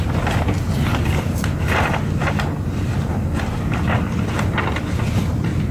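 Irregular scuffs and light knocks, like footsteps and handling on the ground, over a steady low rumble.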